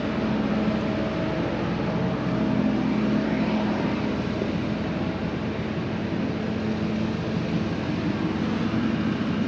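A steady mechanical drone with a low hum under a wash of noise, like an engine or machine running.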